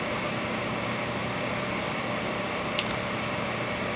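Steady room noise, an even hiss with a faint low hum, and one short click about three seconds in.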